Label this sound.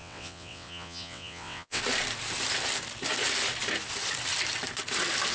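rooster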